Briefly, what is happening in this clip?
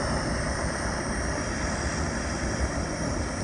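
Handheld torch flame burning with a steady hiss as it is passed over wet acrylic pour paint to bring up cells and lacing.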